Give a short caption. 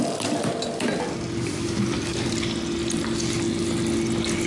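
Black ladle scraping and knocking against a stainless-steel wok while chicken pieces are stirred and turned in thick sambal sauce: a run of irregular clicks and taps.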